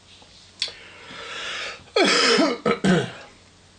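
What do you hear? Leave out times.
A man chewing food, with a few faint clicks.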